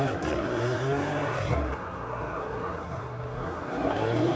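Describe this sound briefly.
Dodge Challenger doing a burnout: the engine revs up and down over and over, with rear tyres spinning and squealing on the pavement.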